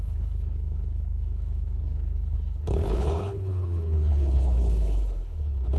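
Toyota GR Yaris three-cylinder engine through an aftermarket titanium exhaust, idling steadily, then blipped twice: a sharp rev about two and a half seconds in that falls back to idle, and another near the end.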